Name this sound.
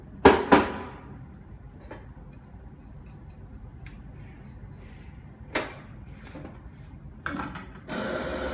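coffee grinder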